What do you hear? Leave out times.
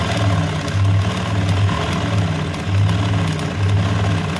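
Domestic sewing machine running in spurts of varying speed, stitching a zigzag embroidery line through cloth stretched in a hoop.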